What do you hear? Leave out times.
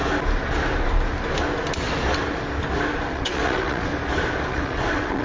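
Antique stationary gas engines running in the engine hall.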